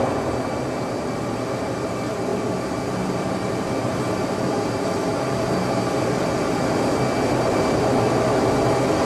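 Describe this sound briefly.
Cockpit noise of an F-18 Hornet jet fighter in display flight: a steady rush of airflow and jet engine noise with faint steady whines.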